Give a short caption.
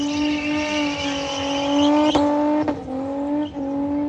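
Holden Commodore wagon doing a burnout: the engine is held at high revs while the rear tyres spin and squeal.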